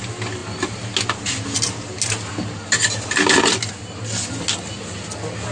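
Small metal hand tools and a phone circuit board handled on a workbench: scattered light clicks and scrapes, with a louder rattle about three seconds in, over a steady low hum.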